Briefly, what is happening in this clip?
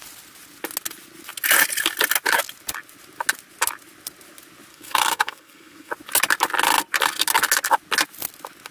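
Pliers and cutters clicking and scraping against small parts from a dismantled VHS player, in irregular bursts of clatter with short pauses between.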